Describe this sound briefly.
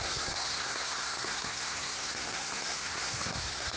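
Rainwater from a roof gushing steadily out of a PVC pipe outlet and splashing onto stones in a shallow pool of water.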